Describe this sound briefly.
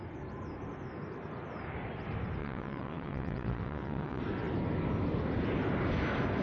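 Jet airliner's two Rolls-Royce Trent 772B turbofans at landing-approach power, growing louder as the Airbus A330-200 flies low overhead.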